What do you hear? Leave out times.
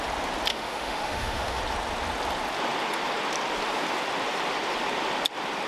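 Steady rush of a flowing river.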